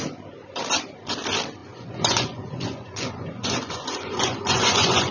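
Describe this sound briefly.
A large heap of metal coins clinking and sliding as hands rake and sort through it, in irregular bursts of jingling with short pauses between.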